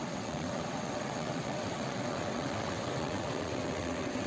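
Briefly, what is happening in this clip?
SNCF TGV high-speed train pulling in alongside a station platform.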